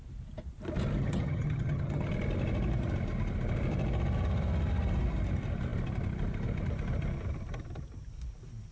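A boat engine running, cutting in suddenly about half a second in, running steadily, then dying away near the end.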